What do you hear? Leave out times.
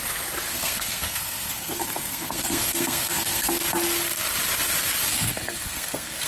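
Shredded cabbage and carrot sizzling in a hot wok with stir-fried chicken, while a spatula scrapes them out of a stainless steel bowl and stirs, with scattered scrapes and clicks.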